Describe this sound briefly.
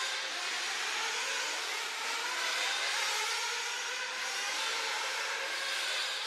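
Several radio-controlled off-road racing cars running together on a track, their motors' pitches overlapping and rising and falling as they accelerate and brake.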